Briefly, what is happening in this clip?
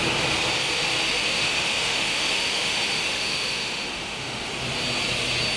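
Aluminium profile cutting saw running.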